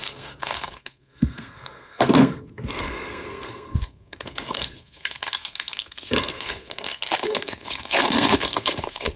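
A trading card pack being opened: scissors snipping at the top of the shiny wrapper, then the wrapper crinkling and tearing in the hands, busiest and loudest near the end.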